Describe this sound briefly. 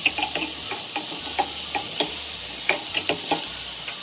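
Chopped vegetables stir-frying in oil in a frying pan: a steady sizzle, broken by frequent sharp taps and scrapes as a wooden spatula turns them.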